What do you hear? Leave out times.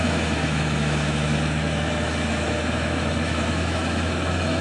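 Yanmar EF 494 tractor's diesel engine running steadily under load while pulling a rotary tiller.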